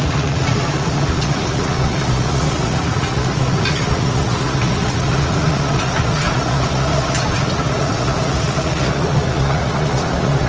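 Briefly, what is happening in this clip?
An engine idling with a steady low hum, with a few light clicks now and then.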